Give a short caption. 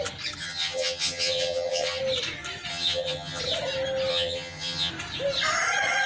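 White Leghorn hens in a wire pen.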